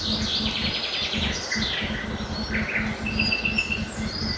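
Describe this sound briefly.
Woodland birds singing, a mix of short trills and chirps from several birds.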